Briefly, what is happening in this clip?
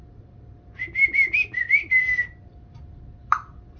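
Congo African grey parrot whistling: a short falling whistle.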